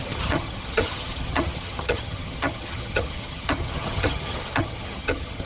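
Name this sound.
clock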